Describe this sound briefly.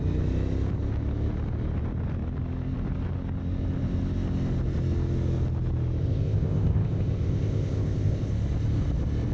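Suzuki DL1000 V-Strom's V-twin engine running under way, heard from the rider's seat.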